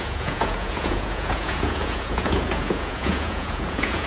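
Footsteps of a group of people walking on bare concrete floors and stairs: many irregular clicks and scuffs over a steady low hum.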